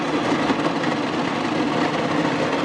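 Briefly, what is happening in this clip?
Nostalgia snow cone cart's electric ice shaver running steadily, its stainless steel blade shaving ice cubes into snow.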